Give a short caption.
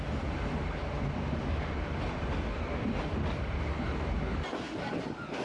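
Yangon Circular Railway train running, heard from on board: a steady rumble and rattle of wheels on the track.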